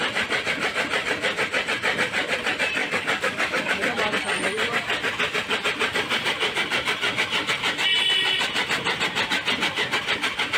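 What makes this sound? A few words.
machine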